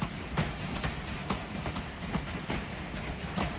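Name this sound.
steam train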